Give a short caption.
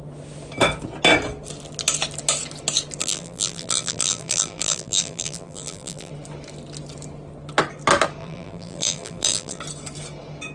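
Metal spoon clinking, tapping and scraping against a ceramic mixing bowl and a plastic container as ham salad is spooned out.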